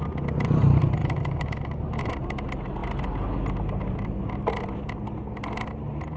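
A mountain bike rolling over concrete, with rattles and clicks from the bike and a loud low rumble about half a second in. A low steady engine hum from vehicles nearby runs underneath.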